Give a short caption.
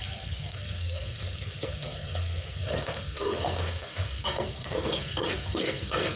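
A metal spoon stirring and scraping food in an aluminium pot, clinking irregularly against the pot's side, over a steady frying sizzle.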